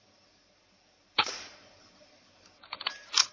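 Weihrauch HW100 .22 pre-charged air rifle firing: a sharp report about a second in, then near the end a quick run of clicks and two more sharp cracks.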